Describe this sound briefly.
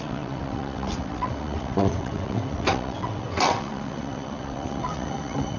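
CAF Urbos 100 light-rail tram moving past at close range: a steady running hum with faint high whine tones above it, broken by several sharp clacks.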